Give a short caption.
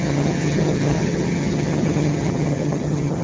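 Mercury 50 hp outboard motor running steadily at speed during its break-in run, with water and wind rushing past the boat.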